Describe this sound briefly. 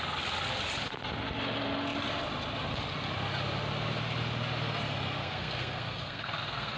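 Diesel engine of a Dongfeng truck loaded with acacia logs, running under load as the truck crawls over rough ground. The engine note swells and eases several times.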